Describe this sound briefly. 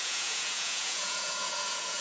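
Handheld plasma cutter cutting through the metal frame: a loud steady hiss of the arc and compressed air, breaking off briefly several times as the torch stops and restarts.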